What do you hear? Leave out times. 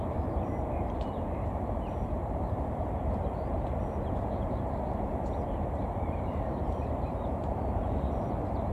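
Steady jet engine noise from a Boeing 787-9 taxiing.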